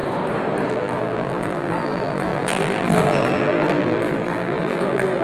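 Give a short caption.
Table tennis balls ticking off tables and bats in several rallies at once, in irregular sharp clicks, over a steady murmur of voices in a large hall.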